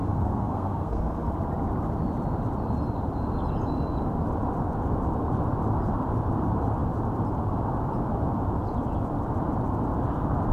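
Steady low outdoor background noise with a few faint bird chirps about one and a half to three and a half seconds in.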